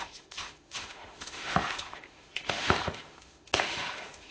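Spatula stirring a thick mix of hash brown potatoes, broccoli and sour cream in a metal mixing bowl: irregular squishy scraping strokes, with a few sharper clicks about two, three and nearly four seconds in.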